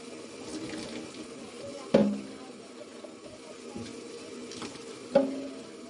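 Kitchen faucet running water into the sink while a wire refrigerator shelf is washed under it. Two sharp knocks with a brief ring come about three seconds apart, with a few lighter clicks between them.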